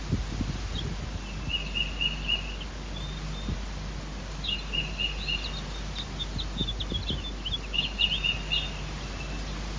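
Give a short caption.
Songbird calling.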